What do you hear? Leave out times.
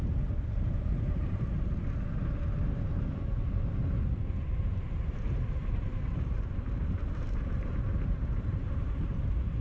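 Wind rushing over the microphone of a camera riding along on a moving mountain bike, with a steady whirr from the rolling bike.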